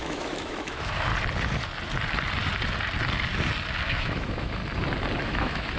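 Gravel bike tyres rolling and crunching over loose gravel, a steady rough hiss, with a low rumble of wind on the microphone that grows stronger about half a second in.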